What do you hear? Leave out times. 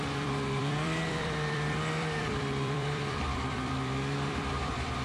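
Snowmobile engine running steadily under way, with a steady hiss over it.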